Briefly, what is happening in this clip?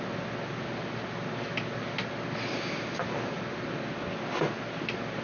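Scattered clicks and knocks of hands handling a Benjamin Bulldog 357 air rifle's parts, about nine sharp taps spread out.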